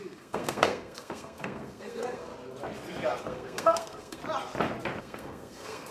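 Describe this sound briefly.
Gloved punches landing in a boxing bout: several sharp smacks at irregular moments, under shouting voices.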